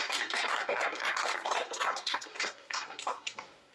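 A small audience applauding, with individual hand claps distinct. The applause thins out and dies away near the end.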